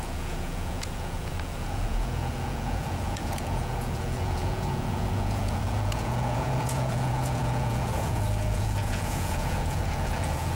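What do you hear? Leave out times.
Double-decker bus running on the road, heard from inside the passenger cabin: a steady low engine and road drone that shifts as the bus accelerates and slows.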